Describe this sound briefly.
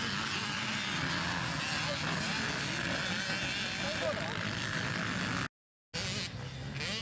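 Several motocross bikes' engines running hard on a dirt track, their revs rising and falling as they pass.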